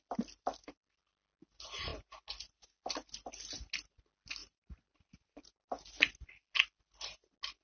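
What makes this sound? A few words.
chewing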